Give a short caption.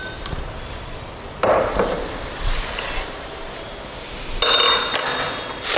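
Crushed stone aggregate being knocked and scraped out of a steel cylinder into a metal sieve: many sharp clinks and knocks of stone and rod on steel.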